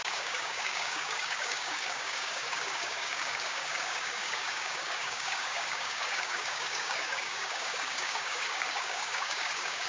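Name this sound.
stream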